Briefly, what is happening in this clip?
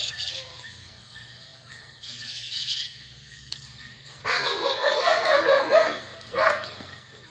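Outdoor background: a low steady hum under distant voices and a dog barking.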